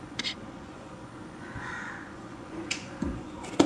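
A few sharp clicks and knocks from a jar being handled while cooking fat is poured from it into a nonstick frying pan, the loudest knock near the end. A brief soft noisy sound comes about halfway through.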